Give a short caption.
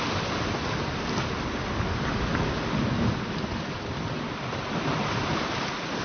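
Sea water washing gently at the shore, with wind gusting on the microphone now and then.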